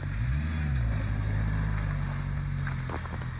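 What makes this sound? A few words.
car engine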